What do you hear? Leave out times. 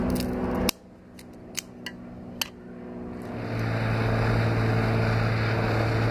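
Butane torch lighter lighting a cigar: several sharp ignition clicks.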